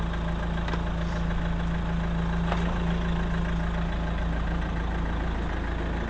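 Car engine idling steadily, a car that had stood unused for about a year. A couple of faint clicks over it.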